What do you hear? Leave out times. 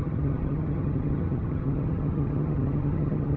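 Honda CB650F's inline-four engine idling steadily, heard close up from the bike.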